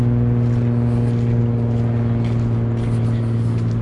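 A steady low hum holding one pitch throughout, with the light crunch of footsteps on a dirt path every second or so.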